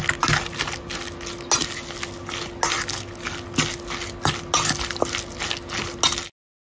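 Metal spoon knocking and scraping against a stainless steel mixing bowl while stirring a minced salmon fish cake mixture, with sharp clinks at irregular intervals, about seven in all. The sound cuts off suddenly near the end.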